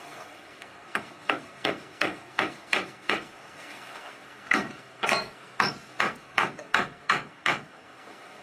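Hatchet blows knocking against a wooden window frame. There are two quick runs of sharp knocks, about three a second, with a pause of about a second and a half between them.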